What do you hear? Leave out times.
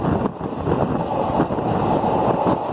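Running noise of a moving train heard from an open window or door: a steady rush of wheels on the rails with wind buffeting the microphone, and occasional brief clicks.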